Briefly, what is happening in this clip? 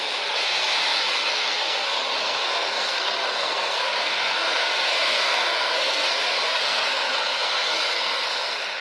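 Harrier jump jet hovering.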